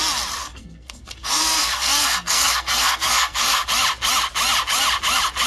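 Bosch cordless screwdriver driving a screw into a coffee machine's plastic brew-group drive housing. It runs in one short burst, then in a quick series of short bursts about three a second, the motor speeding up and slowing each time.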